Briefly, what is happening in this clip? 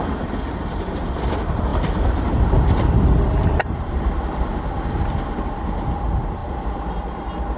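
Vande Bharat Express electric train set passing close at speed, its wheels clattering rapidly over the rail joints.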